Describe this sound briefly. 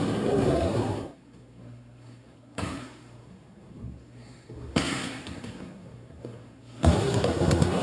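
Skateboard riding a wooden mini ramp: the wheels rumble across the plywood in loud stretches, broken by sharp clacks and slams of the board on the ramp, with quieter gaps between runs.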